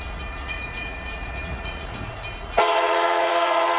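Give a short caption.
Kansas City Southern diesel locomotive's air horn sounding the grade-crossing signal, long, long, short, long, over the steady rumble of the approaching locomotives' engines.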